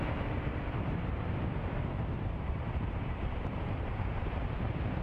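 Steady wind rush on the microphone of a Suzuki V-Strom 1000 motorcycle under way at road speed, with the bike's V-twin engine and tyre noise running underneath.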